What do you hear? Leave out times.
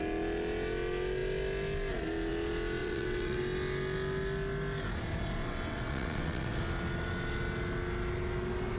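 Tuned performance car at wide-open throttle, engine pitch climbing and dropping back at each upshift, with heavy wind and road noise.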